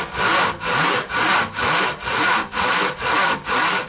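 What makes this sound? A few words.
hand saw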